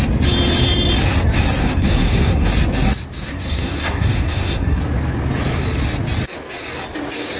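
Aerosol spray-paint can hissing as black paint is sprayed onto a steel truck wheel rim, in a run of short bursts broken by brief gaps. It gets quieter about three and a half seconds in and again about six and a half seconds in.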